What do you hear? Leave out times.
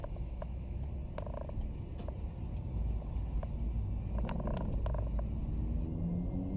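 A car driving, heard from inside the cabin: a steady low rumble of engine and road noise with occasional sharp clicks.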